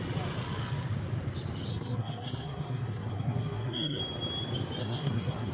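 Low, steady rumble of street traffic, with a faint high whine briefly about four seconds in.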